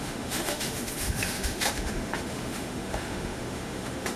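Small cardboard blind box being worked open by hand: scattered rustles and sharp little clicks of cardboard, with the loudest click about two seconds in and another near the end.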